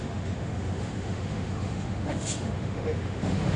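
Outdoor city ambience: a steady low rumble of engine traffic with faint voices, a short hiss a little past halfway, and the rumble swelling louder near the end.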